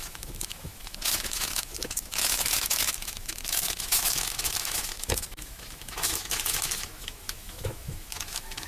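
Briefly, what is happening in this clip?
Thin clear plastic packing bag crinkling and rustling in gloved hands in short, irregular rustles as pieces of snail meat are dropped in and the bag is shaped.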